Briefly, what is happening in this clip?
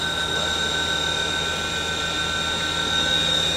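Haas VF-5D/40 vertical machining center's spindle running free at about 5,000 RPM, a steady high whine over a low hum. It runs smoothly.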